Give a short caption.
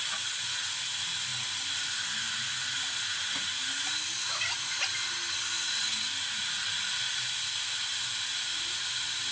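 Handheld electric heat gun blowing hot air onto a motorcycle frame's steering head.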